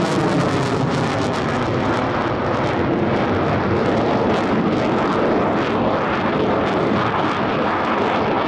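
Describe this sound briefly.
F-16 fighter jet's engine giving an ear-splitting roar as it flies overhead, with a whooshing, phasing sweep as it passes and turns.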